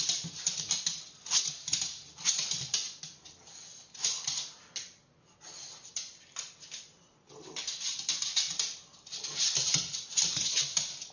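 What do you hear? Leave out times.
Boston Terrier giving repeated short, breathy play barks in irregular bursts with pauses between them; a few later ones carry a whining pitch.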